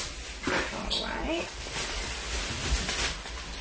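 Plastic shopping bag rustling and crinkling as items are handled and pulled out, with a sharp crinkle about a second in. A faint, short pitched call sounds in the background soon after.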